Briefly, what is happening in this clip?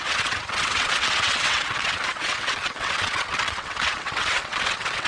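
Wind rushing and buffeting over the microphone of a motorcycle at motorway speed, a steady hiss full of rapid crackles, over a low rumble of the engine and tyres on the road.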